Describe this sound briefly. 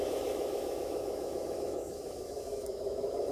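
Radio-controlled 8x8 dump truck unloading.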